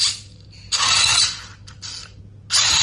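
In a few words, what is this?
servo motor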